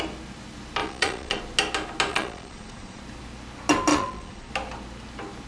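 Stainless steel slotted spoon clinking against a frying pan while plantain slices are turned and lifted out of hot oil: a quick run of sharp clicks, then about three and a half seconds in two louder knocks with a brief metallic ring as the spoon strikes the glass draining bowl.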